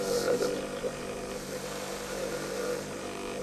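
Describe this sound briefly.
Bench grinder running steadily with a wire wheel, a chisel blade pressed against the wheel now and then to strip rust and old glue.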